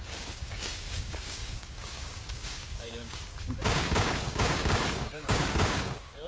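A quick run of about six gunshots, about halfway through and lasting two seconds, over a steady low wind rumble on the microphone.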